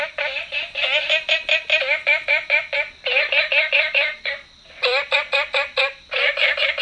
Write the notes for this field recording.
Frogs sound, Binaural recordings, Sony PCM D100+ Soundman OKM II